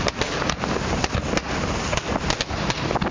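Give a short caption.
Aerial fireworks going off in a rapid barrage.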